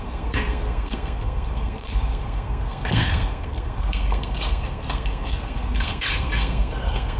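Mealtime tableware sounds: a fork and plates clinking and tapping, with three louder knocks spread through, over a low steady hum.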